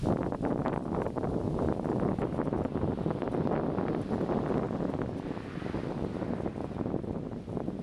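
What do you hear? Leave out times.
Wind buffeting the microphone of a camera moving along on a bicycle, in loud uneven gusts, with road traffic running alongside.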